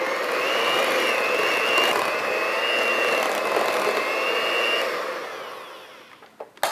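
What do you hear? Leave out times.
Electric hand mixer running steadily with a whine as its beaters work soft cheese spread in a stainless steel bowl.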